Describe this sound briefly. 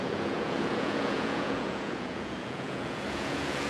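Steady road-traffic noise, swelling as vehicles pass.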